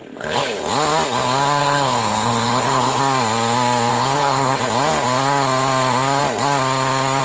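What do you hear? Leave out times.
Yamamax Pro mini chainsaw running at full throttle while cutting wood, its pitch wavering as the bar loads and frees.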